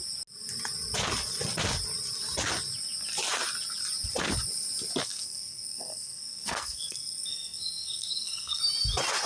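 Footsteps on a dirt path, about one every second, over a steady high drone of insects. A few short bird chirps come near the end.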